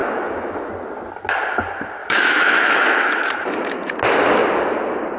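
Rifle shots echoing through the forest at a running wild boar. A fainter report comes about one and a half seconds in, then two loud ones about two seconds apart, each trailing off in a long echo.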